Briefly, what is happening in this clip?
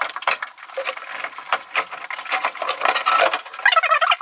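A furnace's sheet-metal blower assembly being slid out of its cabinet: a run of clicks, knocks and light rattles.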